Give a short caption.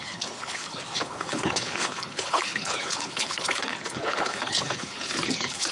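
Irregular knocks, clicks and rustles of a rod, landing net and gear against a kayak while a hooked perch is netted, with water noise underneath.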